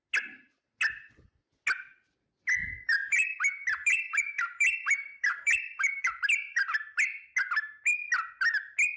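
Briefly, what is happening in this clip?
Yellow-vented bulbul (trucukan) singing in long rapid runs of bubbly, chattering notes, broken by short pauses.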